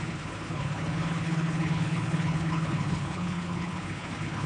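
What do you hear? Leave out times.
2017 Chevrolet SS's 6.2-litre LS3 V8 held at a steady 2,000 rpm, heard at the left rear tailpipe through the stock bimodal exhaust with its valves open in Sport mode.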